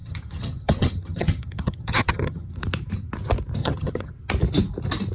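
Irregular close handling noises: a scatter of soft clicks, taps and rustles, some in quick runs, as something is picked up and moved about near the microphone.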